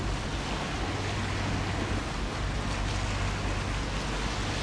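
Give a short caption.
Steady low hum of a tugboat's diesel engine working as it tows a loaded barge, heard over wind on the microphone and lapping water.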